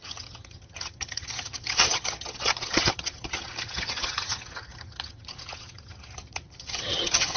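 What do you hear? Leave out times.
Foil wrappers of trading-card packs crinkling in irregular bursts as they are handled and opened by hand, over a steady low hum.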